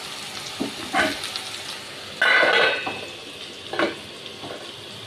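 Okra sizzling steadily as it fries in a metal pan, with a few light knocks and, about two and a half seconds in, a loud clatter with a short metallic ring as a metal lid is set on the pan to let the okra cook through.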